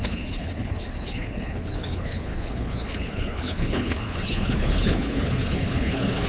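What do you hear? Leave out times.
Street traffic: a steady low rumble with a few faint clicks.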